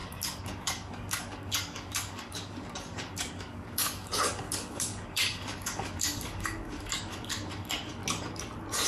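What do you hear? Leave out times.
Close-miked eating by two people using their hands: many short wet clicks of chewing and lip-smacking, with fingers squishing saucy rice and chicken, over a low steady hum.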